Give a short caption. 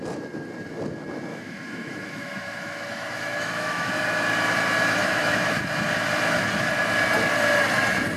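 Altec bucket truck's hydraulics whining steadily over the running truck engine as the boom is lowered and stowed.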